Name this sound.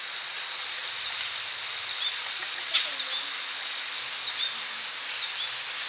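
insects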